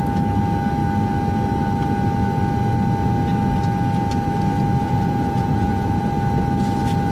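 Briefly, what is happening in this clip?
Aircraft engine running at a steady speed: a low rumble under a constant high whine, holding unchanged throughout.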